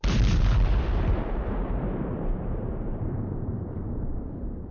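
A sudden, very loud blast of noise with a deep rumble, starting about a quarter-second in. Its hiss slowly dulls and fades over the following seconds.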